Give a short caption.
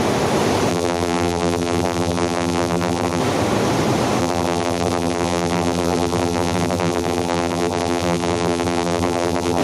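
Steady rush of a fast, silt-laden river running over rocky rapids.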